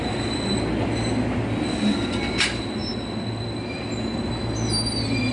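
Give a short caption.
Train wheels squealing on curved track as a train rolls slowly through the points, thin high squeals held over a steady low rumble.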